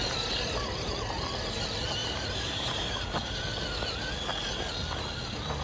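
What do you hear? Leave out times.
Radio-controlled Traxxas TRX-4 rock crawler driving over loose rock and gravel.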